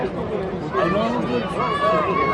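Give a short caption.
Several people talking and calling out over general crowd chatter.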